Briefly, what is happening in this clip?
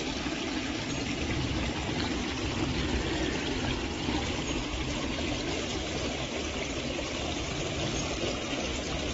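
Shallow creek water flowing steadily over a rocky bed.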